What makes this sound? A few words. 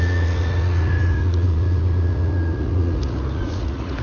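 engine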